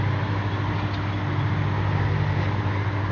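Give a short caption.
Steady low hum.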